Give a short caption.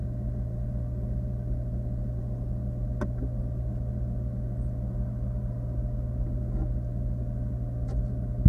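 Steady low electrical hum from a nest-box camera microphone.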